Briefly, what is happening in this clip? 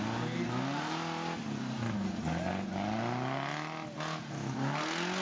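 Off-road buggy's engine revving hard, its pitch climbing and dropping again and again as it is worked through deep mud.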